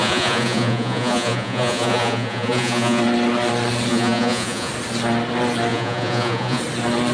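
Pressure washer running, its pump motor humming and dropping out and back in every second or so, with the hiss of the water jet hitting the pavement, strongest at the start.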